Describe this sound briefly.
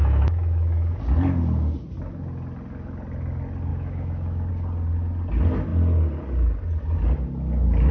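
BMW M4 G82's twin-turbo straight-six, through an aftermarket exhaust with its valves open, running at a loud, steady cold-start idle.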